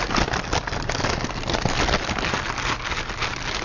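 Paper fast-food bags and wrappers crinkling and rustling as they are handled, a dense run of small crackles that is a little louder in the first second.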